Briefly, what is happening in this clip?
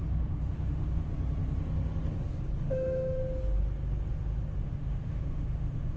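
Steady low rumble of a semi-truck's diesel engine and road noise, heard from inside the cab while driving.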